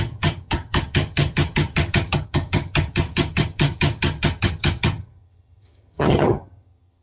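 Rapid, even metal tapping, about six strikes a second for some five seconds, then a single heavier clunk a second later. The tapping works the rusted blade of a WW2 German bayonet out of its scabbard.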